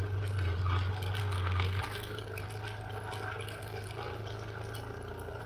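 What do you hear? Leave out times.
A vehicle drives over a rough dirt trail, with a steady low engine hum and tyre noise. Rattling and clattering come from the bumpy ground.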